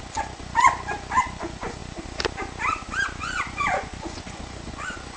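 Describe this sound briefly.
Cairn terrier puppy whimpering faintly: a run of short, high, squeaky whines that each rise and fall, a pause.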